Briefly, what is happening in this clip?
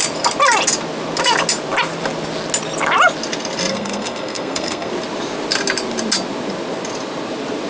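Clinks and clicks of hand tools and metal suspension parts being handled and refitted at a car's front hub, with several short squeaky tones that rise and fall.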